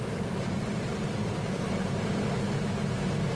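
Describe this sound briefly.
Steady, loud rush of air around an engineless aerobatic glider, heard in the cockpit.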